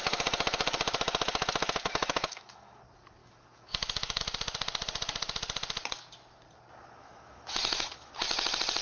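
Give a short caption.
Echo 1 MP5J airsoft electric gun firing strings of full auto at about 800 rounds a minute.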